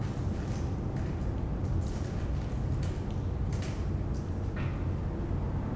drying clothes by night
genovas interior cour by night